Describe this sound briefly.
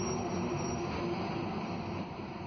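Inside a Scania K280UB city bus under way: its Scania DC09 five-cylinder diesel and ZF Ecolife automatic gearbox running together with road and cabin noise.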